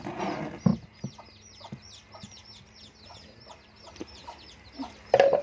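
Small birds chirping, a rapid run of short high chirps about five a second, with a few soft clicks and rustles of fingers mixing rice on a steel plate and one louder short sound near the end.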